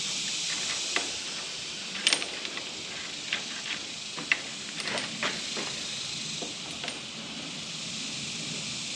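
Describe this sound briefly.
Scattered light metallic clicks and taps of an Allen key and metal rack parts being handled as bolts are fitted, over a steady hiss.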